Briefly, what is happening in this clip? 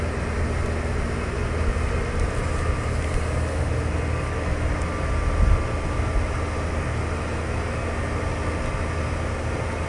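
Steady mechanical hum and hiss.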